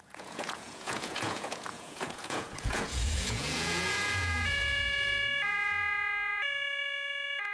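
A quick run of sharp crunches and clicks, then a vehicle rumble and an ambulance's two-tone siren alternating between two notes about once a second, slowly fading.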